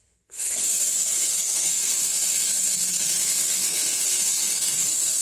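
Kitchen faucet running steadily into a stainless steel sink, turned on about half a second in and shut off near the end.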